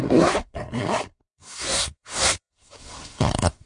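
Zippers being zipped in a series of about five quick separate strokes. The first stroke is the longest and loudest, and two short strokes near the middle rise in pitch as they run.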